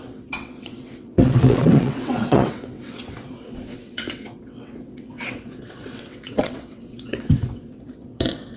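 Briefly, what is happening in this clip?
A metal spoon clinking and scraping against ceramic bowls while eating, in irregular single clinks.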